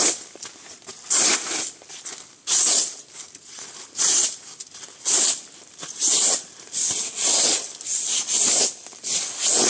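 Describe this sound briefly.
A broom made of a bundle of dry stems sweeping across a canvas tent floor.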